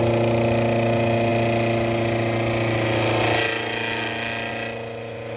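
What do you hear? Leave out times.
Proxxon PF 210 mini milling machine's motor switched on, spinning up and running with a steady whine and hum.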